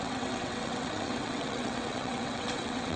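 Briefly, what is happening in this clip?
Honda NC-series DCT motorcycle's parallel-twin engine idling steadily, warmed up after a heat cycle.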